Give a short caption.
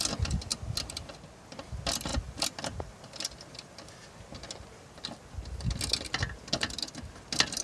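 Screwdriver working screws out of a sheet-metal electrical meter base: irregular runs of small metallic clicks and scrapes.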